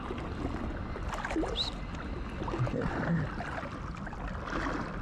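Shallow Baltic sea water sloshing and lapping, with a few brief splashes, as a hooked garfish is reeled in close.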